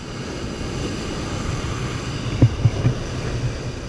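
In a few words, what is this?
surf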